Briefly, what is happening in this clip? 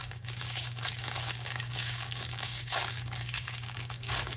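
Foil wrapper of a Topps Update baseball card pack crinkling and tearing as it is opened by hand, over a steady low hum.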